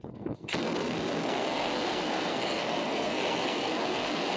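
Rocket engine on a static fire test stand igniting suddenly less than a second in, then firing with a loud, steady, even noise.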